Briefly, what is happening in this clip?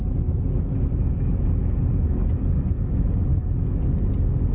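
A car driving slowly over a rough, broken road, heard from inside the cabin: a loud, steady low rumble of engine and tyres, with a few faint clicks and rattles.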